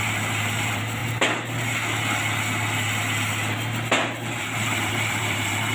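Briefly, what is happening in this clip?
Drop-hammer pile driver driving a precast concrete pile.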